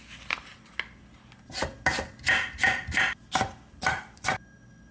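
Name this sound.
frying pan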